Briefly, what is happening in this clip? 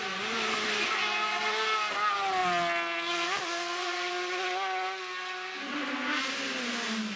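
Racing car engines at full throttle on a hillclimb, the pitch climbing and dropping sharply with quick gear changes.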